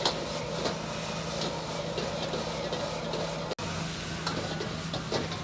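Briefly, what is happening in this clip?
Stir-frying in a wok over a strong gas burner: a steady sizzle, with a metal wok ladle scraping and clacking against the wok several times as the food is stirred and tossed.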